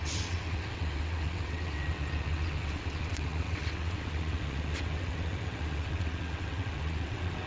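VIA Rail passenger train pulling away from the station: a steady low rumble from the diesel locomotive and the rolling cars, with a few short sharp clicks.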